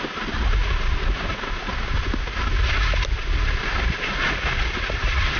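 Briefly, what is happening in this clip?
Wind buffeting the microphone in uneven low rumbles.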